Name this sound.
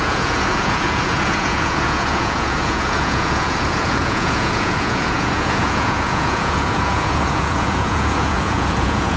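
diesel truck engine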